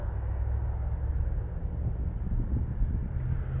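Wind buffeting the microphone: a steady, fluctuating low rumble.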